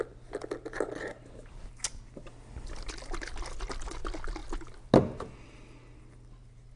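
Small measure of liquid plant nutrient poured from a plastic measuring cap into a plastic jug of water, trickling into the jug for about two seconds. Before it there are light clicks of plastic caps being handled, and just after it there is one sharp knock as something is set down on the counter.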